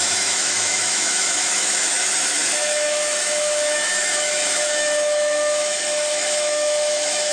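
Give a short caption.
CNC router's 4.5 kW spindle cutting a curved groove into an MDF board. It makes a loud, steady hiss, with a whining tone that comes and goes.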